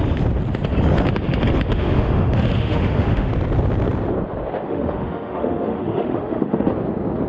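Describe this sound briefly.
New Year's fireworks going off all around at once: a dense, continuous crackling and popping of firecrackers and rockets over a deep rumble of booms.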